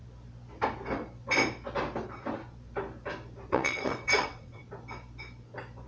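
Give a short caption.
Kitchen clatter of dishes and cupboards being handled.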